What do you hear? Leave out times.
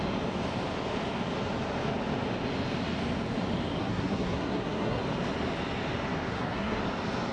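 Boeing 737-500's CFM56 turbofan engines idling on the apron after pushback, a steady, dense roar with no change in level.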